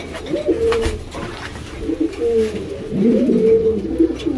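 Several domestic pigeons cooing, with overlapping low warbling coos repeating throughout.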